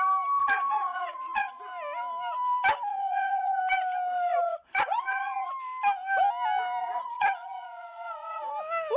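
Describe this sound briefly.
Greyhounds rooing together: long, howl-like held notes that slowly sag in pitch, one voice over another.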